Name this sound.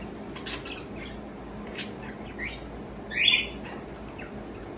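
cockatiel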